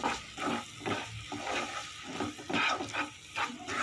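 Black spatula stirring and scraping a thick spiced masala paste around a nonstick pan as it fries, a soft scrape with each stroke, repeated irregularly two or three times a second.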